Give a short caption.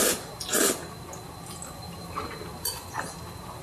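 Cold somen noodles being slurped from bowls with chopsticks.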